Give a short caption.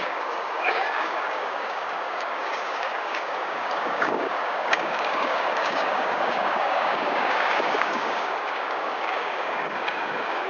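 Steady outdoor background noise with indistinct voices, and a few light clicks.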